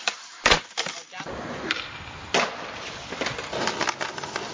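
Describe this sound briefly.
Skateboard sounds on concrete: wheels rolling and scraping, with a series of sharp clacks as the wooden board is popped, lands and hits the ground.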